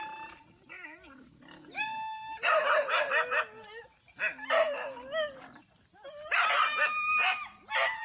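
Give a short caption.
Dogs barking and yelping in repeated bursts, some calls drawn out and wavering in pitch like short howls.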